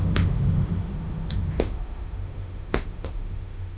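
Fingers palpating a bare back, making sharp light taps on the skin. The taps come in pairs about every second and a half, over a low rumble that fades after the first second.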